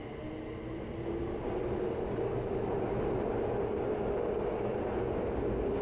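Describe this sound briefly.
Toei 6300 series subway train accelerating.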